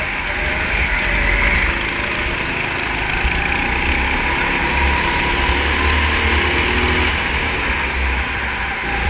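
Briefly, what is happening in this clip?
Go-kart engine heard from on board while lapping, its pitch repeatedly rising and falling as the kart speeds up and slows, over a heavy low rumble.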